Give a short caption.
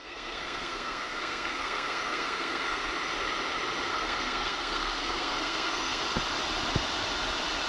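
Twin waterfall and rocky stream rapids rushing.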